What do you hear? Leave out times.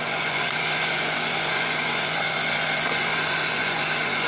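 ATV engine running steadily under way on a dirt trail.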